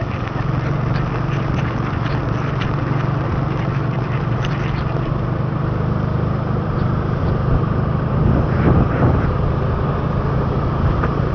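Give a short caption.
Motorcycle engine running steadily at riding speed, mixed with wind rush and tyre hiss on a wet road.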